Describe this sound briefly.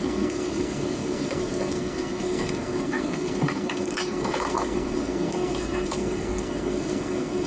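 Egg frying in a non-stick pan, sizzling steadily, while a metal spatula scrapes and turns the pieces.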